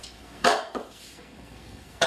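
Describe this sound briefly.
Sparse free-improvised percussion: short metallic clinks and clattering knocks, with a few ringing pings.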